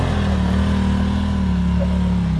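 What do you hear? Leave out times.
Side-by-side UTV engines revving up and down again and again as the machines crawl up a rocky climb, the pitch swinging with each burst of throttle.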